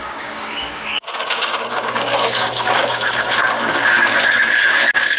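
Drill press boring through a steel disc, about a second in: a dense metal-cutting noise over the machine's running, with a high squeal from the bit that grows strongest near the end and cuts off suddenly.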